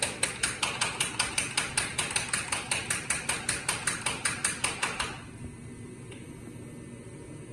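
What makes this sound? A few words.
hammer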